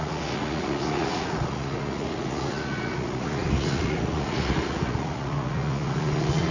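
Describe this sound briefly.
Boeing 737-800 jet engines running at taxi power as the airliner rolls past.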